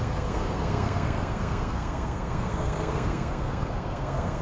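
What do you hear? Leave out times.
Steady road-traffic noise with the low rumble of passing vehicles, and a few short high-pitched tones over it.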